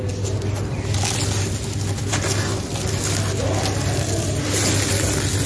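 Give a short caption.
Hands rubbing and crumbling dry sand-cement in a plastic tub: gritty crunching and the hiss of loose powder, with scattered small cracks.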